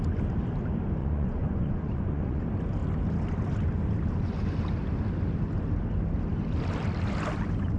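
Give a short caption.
Steady low rumble of wind on the microphone, with a few brief swishes.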